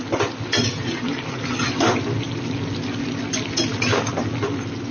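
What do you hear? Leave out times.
Spatula stirring vegetables in a metal wok, with irregular scrapes and clinks against the pan.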